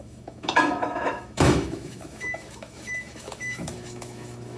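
A microwave oven door shuts with a loud click. Three short keypad beeps follow, and about four seconds in the oven starts running with a steady low hum, set to heat for 20 seconds.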